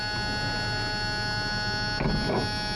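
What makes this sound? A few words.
electrical hum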